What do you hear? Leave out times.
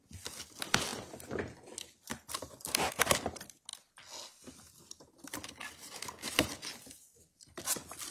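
Sealed evidence box being opened by hand: tape tearing and cardboard and packaging rustling and crinkling in irregular bursts, with small sharp clicks.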